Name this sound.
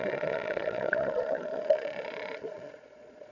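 scuba regulator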